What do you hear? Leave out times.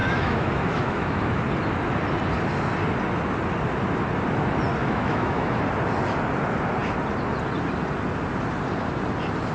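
Steady, distant rumble of a four-engined jet airliner at cruising altitude, fading slowly.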